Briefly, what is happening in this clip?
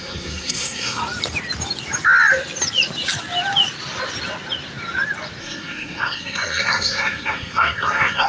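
Birds calling in farmland trees.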